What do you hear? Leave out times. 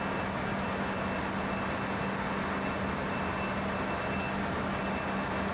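Mack dump truck's diesel engine running steadily with a constant hum as the truck creeps slowly forward.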